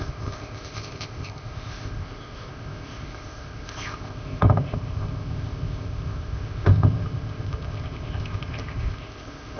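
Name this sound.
wind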